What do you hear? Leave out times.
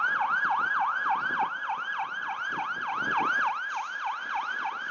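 Fire truck siren in a fast, repeating yelp.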